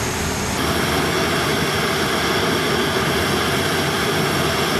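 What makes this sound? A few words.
jet aircraft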